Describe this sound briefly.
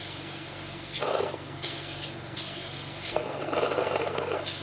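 Steady mechanical hum of equipment with short intermittent bursts of rustling and clicking handling noise.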